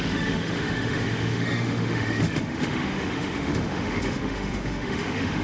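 Car running along a city street, heard from inside the cabin: engine and road noise with a steady low hum that stops at a sharp knock about two seconds in.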